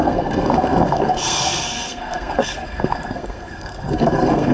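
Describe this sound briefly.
Scuba diver breathing through a regulator underwater.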